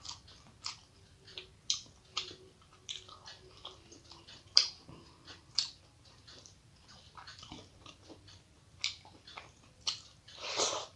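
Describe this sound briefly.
Close-up mouth sounds of a person eating rice mixed with masoor dal by hand: soft, irregular wet chewing clicks and smacks.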